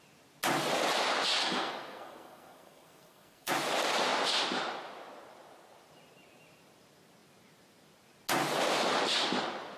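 5.56 AR-15 rifle with a 16-inch heavy barrel firing three single shots, about three and then five seconds apart. Each shot rings out and is followed by an echo less than a second later. A faint click comes near the end.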